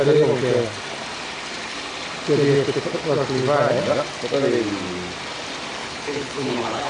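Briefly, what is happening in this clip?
Camcorder footage played back with a constant hiss and voices speaking Spanish in short stretches.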